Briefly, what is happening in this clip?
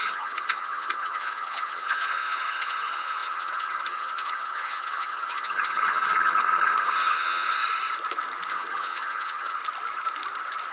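A diver's scuba regulator heard through the underwater camera.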